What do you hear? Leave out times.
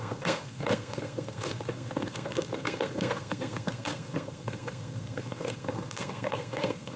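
Toy packaging being opened by hand: irregular crinkling and rustling of plastic packaging with scattered sharp clicks.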